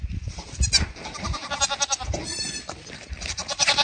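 Goats bleating: a drawn-out bleat from about a second in and a quavering one near the end, with a sharp knock just before the first.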